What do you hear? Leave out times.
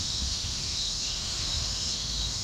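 Outdoor summer ambience: a steady, high-pitched chorus of insects.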